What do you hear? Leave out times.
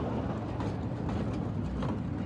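BR Class 24 diesel locomotive D5054.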